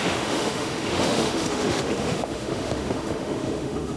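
Irregular rustling and rubbing of clothing and hat brims as people press together in a hug, with a few small clicks.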